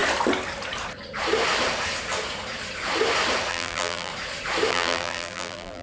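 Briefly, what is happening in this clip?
Bathwater splashing and sloshing as a fully clothed person surges up from under the water in a full bathtub and moves about.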